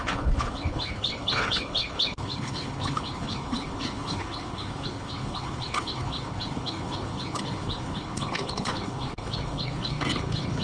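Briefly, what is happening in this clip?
Cordless impact wrench run in several short bursts, undoing bolts on a single-cylinder diesel engine.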